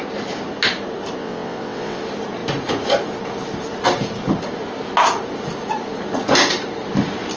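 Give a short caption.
Scattered clicks and knocks of a red plastic gas can, a plastic milk jug and a cup being picked up and set down on a kitchen counter.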